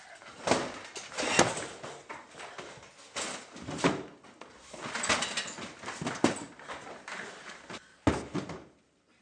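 A door and wooden furniture being banged and shoved: a quick run of thuds, knocks and slams with scraping between them, for about eight seconds, then it stops abruptly.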